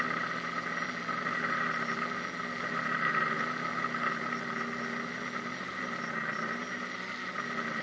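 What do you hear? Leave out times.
DJI Flame Wheel F550 hexacopter's six electric motors and propellers whining steadily, heard from a camera mounted on the airframe.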